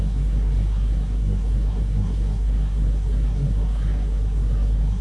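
A steady low electrical hum under the recording, with one sharp click just after the start and a faint tick about four seconds later.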